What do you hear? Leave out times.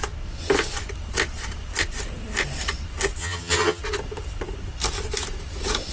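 A kitchen knife chopping red peppers on a chopping board.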